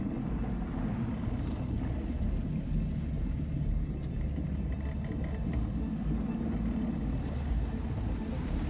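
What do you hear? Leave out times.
Wind buffeting the microphone in a steady low rumble, with water rushing along the hull of a sailboat moving through choppy water.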